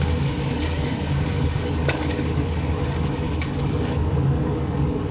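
Meat and tomato juice sizzling in a hot steel pot while a wooden spoon stirs, with a couple of light knocks of the spoon against the pot; the hiss dies down about three and a half seconds in. A steady low hum runs underneath throughout.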